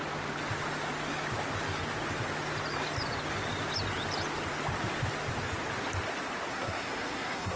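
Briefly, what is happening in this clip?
Steady rush of a river's flowing water, an even, unbroken sound.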